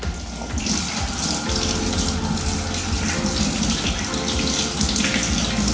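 Water running from a sink tap into a steel basin and over hands being rinsed under it. The flow comes on about half a second in and then runs steadily.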